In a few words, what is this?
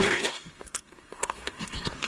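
handling noise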